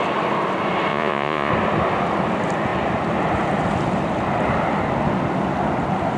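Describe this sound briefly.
Jet noise from a Boeing 737-800's CFM56-7B turbofan engines on final approach, gear down, a steady rush that holds as the airliner flies past.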